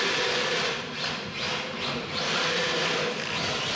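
Radio-controlled MST drift car sliding across a tiled floor: its hard drift tyres scrub and hiss in two long swells, each about a second, over a faint steady whine from the car.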